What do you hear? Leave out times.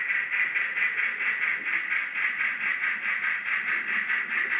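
Sound-equipped model of the Union Pacific 4014 Big Boy steam locomotive playing its exhaust chuff through a small speaker.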